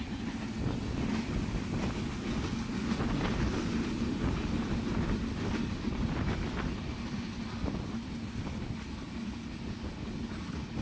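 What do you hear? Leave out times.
Running noise of a moving passenger train heard from aboard: the wheels rumble on the track with a steady clickety-clack over the rail joints.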